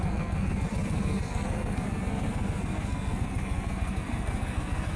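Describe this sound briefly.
An Indian Roadmaster's air-cooled Thunder Stroke 111 V-twin idling steadily, heard close to its exhaust tips.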